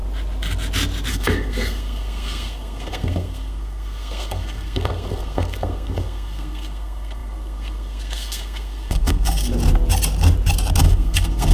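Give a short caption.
Knife slicing fresh strawberries on a bamboo cutting board: separate soft cuts and knocks of the blade on the wood.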